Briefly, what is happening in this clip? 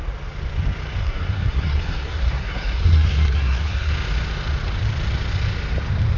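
Wind buffeting the microphone.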